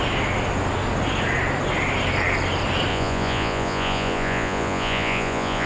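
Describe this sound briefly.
Night chorus of crickets and other insects: a steady high-pitched buzz with rhythmic trilling pulse trains and many short chirping calls repeating throughout, over a steady hiss.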